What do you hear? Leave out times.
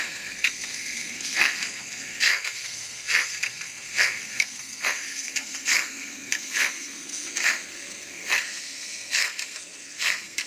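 Simulated steam-locomotive sound from the Arnold N-scale BR 18 model.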